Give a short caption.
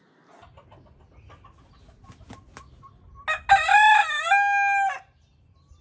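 Bosnian Longcrower rooster crowing.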